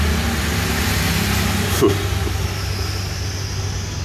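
A steady low mechanical hum, with one short click about two seconds in.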